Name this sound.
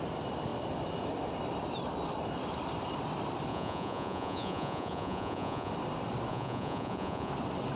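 outdoor ambience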